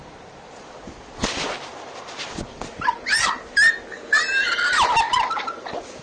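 A person's high-pitched squealing cries: a sharp breathy burst about a second in, then a run of short shrill yelps that glide up and down through the second half.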